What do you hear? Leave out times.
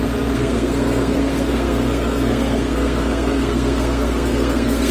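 A steady mechanical hum with one constant low tone.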